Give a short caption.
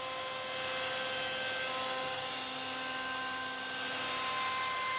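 Holztek RT1325V CNC router's spindle whining steadily as its bit cuts through a board, over a hiss of cutting.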